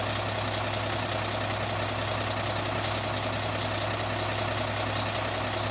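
A 1999 International 2674 refuse truck's Caterpillar C10 inline-six turbo diesel running steadily at idle, a constant low hum with no revving.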